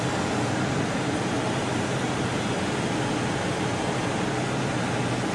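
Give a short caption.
Case backhoe loader's diesel engine running steadily as it digs a trench, a dense loud mechanical noise.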